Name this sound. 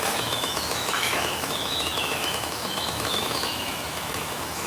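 room tone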